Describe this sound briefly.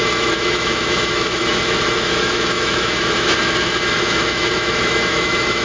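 Craftsman/Atlas 618 metal lathe running steadily, turning a test bar between centers as a shoulder is cut into it: a steady mechanical hum with a high whine.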